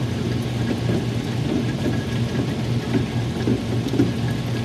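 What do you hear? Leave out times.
Steady rain falling during a thunderstorm, with small scattered drip ticks over a low steady hum.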